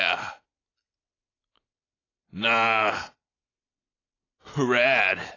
Speech > Conversation / Crowd
Here's some generic NPC dialogue sounds for a cool surfer dude.